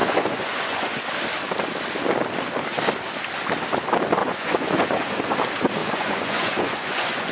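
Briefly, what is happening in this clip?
Wind buffeting the microphone over choppy water, with waves sloshing and splashing.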